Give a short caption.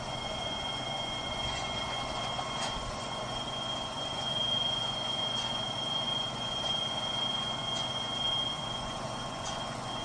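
Heavy truck engine running steadily.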